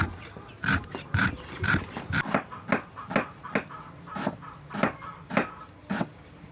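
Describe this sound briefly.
Cleaver chopping lemongrass on a thick wooden chopping board.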